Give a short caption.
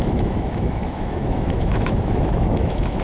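Wind buffeting a helmet camera's microphone over the rumble of mountain bike tyres on a dirt trail at speed, with a few short knocks and rattles from the bike over bumps.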